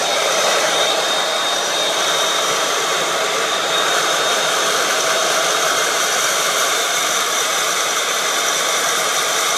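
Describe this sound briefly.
Handheld electric hair dryer running steadily: a constant rush of blown air with a faint high whine.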